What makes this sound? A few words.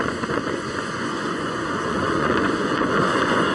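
jet aircraft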